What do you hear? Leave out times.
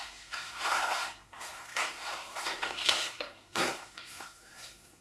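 Scissors snipping through a paper template sheet, with short rustles of the paper as it is cut and turned.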